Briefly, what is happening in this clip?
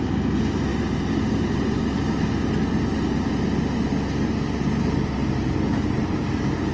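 New Holland 6010 tractor engine running steadily under load while driving a PTO-powered straw reaper, with the machine's high whine on top of the engine drone.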